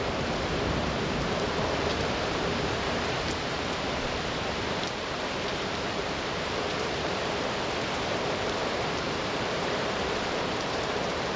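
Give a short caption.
Very heavy thunderstorm rain pouring down, a dense, steady hiss with no let-up.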